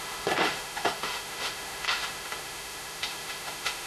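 Light clicks and taps at irregular intervals, about eight in four seconds, the sharpest one about half a second in, like small hard objects being handled and set down.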